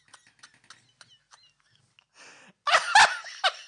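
Two men laughing helplessly: soft, breathless, wheezing laughter, then a loud sudden burst of laughter about three seconds in, trailing off into more short laughs.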